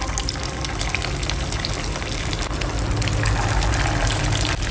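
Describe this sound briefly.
Tofu balls deep-frying in a pan of hot oil.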